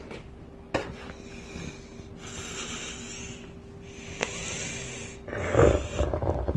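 A dog snorting and huffing hard through its nose while tugging on a bone, in several long noisy breaths, with a couple of sharp clicks and rougher, louder sounds near the end.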